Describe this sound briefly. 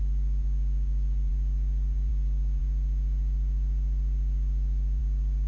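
Steady electrical hum with a low fundamental and a stack of overtones, unchanging throughout; the recording chain is picking up mains hum and nothing else is heard.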